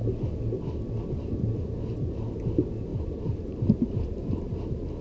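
Low, uneven rumble with a few soft thumps from the inflatable boat as it drifts, and over it a faint, even ticking, about three or four a second, of a spinning reel being cranked to retrieve a topwater lure.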